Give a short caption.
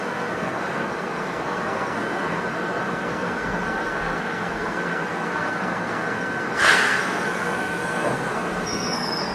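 Ichibata 5000-series electric railcar creeping slowly up to a coupled train, with a steady high whine from the standing trains' equipment.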